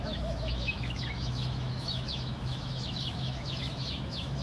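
Many small birds chirping together in the park trees: a dense, quick chatter of short high chirps. A low steady hum runs underneath.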